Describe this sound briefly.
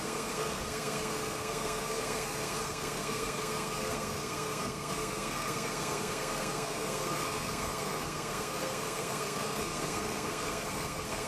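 Air compressors running in a compressor room: a steady machine hum with several held tones.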